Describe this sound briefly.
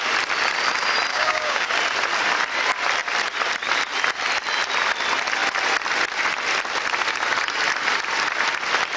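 Sustained audience applause, many hands clapping steadily after an orchestra performance, with voices calling out here and there through it.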